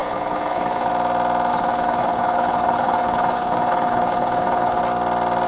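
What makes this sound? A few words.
espresso machine pump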